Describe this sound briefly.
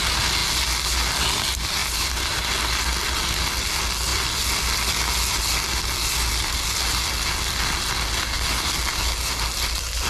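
Sliced pork sizzling steadily in hot oil in a steel wok over a wood fire.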